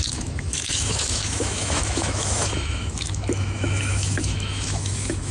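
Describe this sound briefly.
Buck Jam gel mineral lick being poured from a plastic gallon jug onto shelled corn and dry leaf litter: faint, scattered crackles and crunches of liquid and corn kernels.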